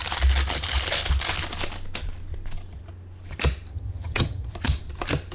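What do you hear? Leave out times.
Foil trading-card pack wrapper crinkling and tearing as the pack is opened.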